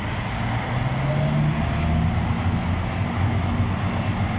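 Diesel coach bus engine running as the bus ploughs through deep floodwater, its pitch rising a little over a second in, with a steady rushing noise behind it.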